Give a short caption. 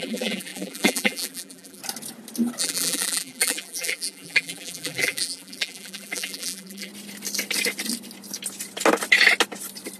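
1 mm stainless steel wire rope being wound by hand into the grooves of a 76 mm PVC pipe former: irregular scraping and rubbing as the pipe turns and the wire slides over the plastic, with occasional sharper clicks.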